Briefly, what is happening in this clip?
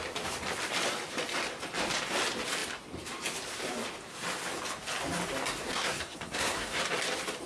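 Loose sheets of paper rustling and crinkling as they are handled and shuffled, a continuous run of short crackles.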